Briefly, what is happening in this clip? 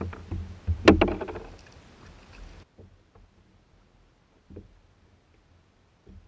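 Water splashing against a plastic Hobie Outback kayak as a hooked fish thrashes at the surface alongside, with knocks on the hull.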